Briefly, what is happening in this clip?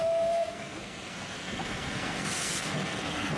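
Steam-hauled passenger coaches rolling past with clickety-clack over the rail joints.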